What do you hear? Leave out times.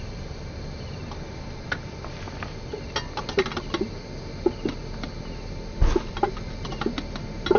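Metal spoon clinking and scraping in a stainless steel steamer pot on an electric multi-cooker, in scattered sharp taps.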